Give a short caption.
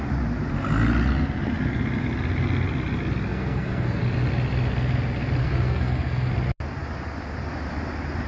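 Small boat's engine running hard at close range as it pushes up against the current through the sluice gate.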